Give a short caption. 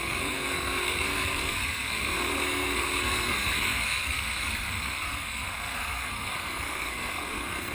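Husaberg 450 FE single-cylinder four-stroke engine running under way, heard through heavy wind noise on a helmet camera.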